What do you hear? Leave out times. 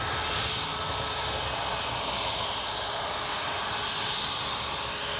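Boeing 737 MAX 8's CFM LEAP-1B turbofan engines at taxi power: a steady jet whine over a rushing hiss that swells and eases a few times as the airliner taxis and turns.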